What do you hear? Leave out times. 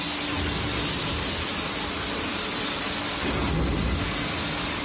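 An industrial washing and drying line running, with a steady rushing hiss of blown air from its ring blower and air knives.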